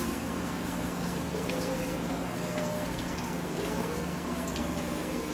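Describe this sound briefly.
Breaded bread pockets frying in shallow oil in a nonstick pan: a steady sizzle with scattered small pops and crackles, over the induction cooker's steady hum.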